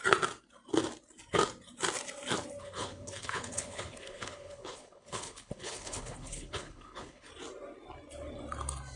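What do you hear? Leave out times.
Carbonated ice being bitten and chewed right at the microphone.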